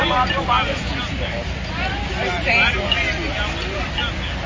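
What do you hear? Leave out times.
Scattered distant voices of spectators and players chattering, over a steady low rumble.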